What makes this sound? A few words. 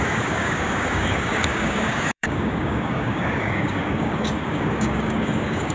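traffic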